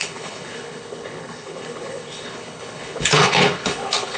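Bottles handled on a kitchen counter: a short cluster of knocks and clatters about three seconds in, then a few lighter clicks as a small bottle's cap is worked.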